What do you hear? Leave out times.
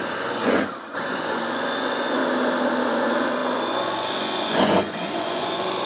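Electric mini food chopper with a glass bowl running at speed as it chops frozen peas.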